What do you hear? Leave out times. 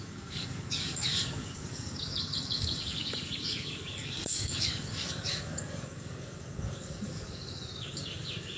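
Birds chirping and singing in short trills, over a few sharp knocks and clicks of dry firewood sticks being handled.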